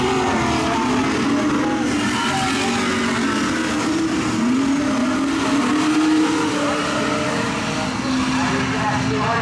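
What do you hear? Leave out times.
A pack of AMCA dirt-track speedway cars running together on the track at moderate revs, several engine notes overlapping and rising and falling as they circle.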